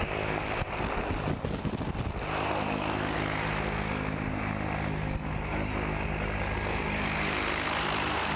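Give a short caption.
Single-engine propeller plane's engine running steadily, its propeller turning while the plane stands on the ground.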